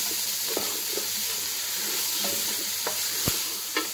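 Beef and tomatoes frying in hot oil in a pan with a steady sizzle, a spatula scraping and clicking against the pan as they are stirred. A sharper knock comes about three and a half seconds in.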